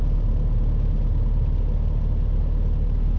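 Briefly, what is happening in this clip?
Piper PA-28 light aircraft's piston engine and propeller droning steadily.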